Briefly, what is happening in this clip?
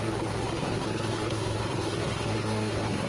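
Small 6.5 hp engine-driven rice milling machine running steadily under load, hulling and polishing paddy into rice and bran.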